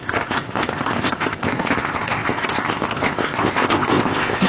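Rain pattering steadily on the canvas of a teepee tent, heard from inside, with the crackle of a small wood stove fire mixed in: a dense, irregular stream of small taps and pops.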